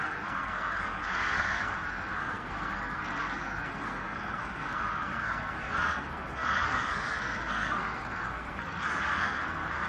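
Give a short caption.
A flock of crows cawing together, a dense continuous chorus of overlapping calls that swells and fades.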